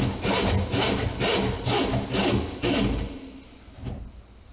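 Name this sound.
drain snake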